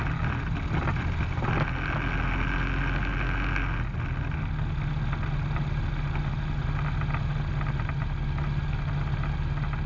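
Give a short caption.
Ride-on lawn mower engine running steadily under way: a constant low hum, with a higher whine that comes and goes several times.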